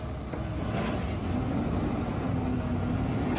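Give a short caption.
New Way rear-loader garbage truck running at the curb, its engine and hydraulic packer rumbling steadily while trash bags and loose items are loaded into the hopper.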